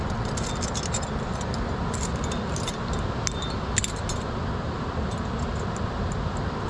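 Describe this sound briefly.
Metal climbing gear, carabiners and quickdraws, jingling and clinking on a harness in short clusters several times, over a steady low rush of noise.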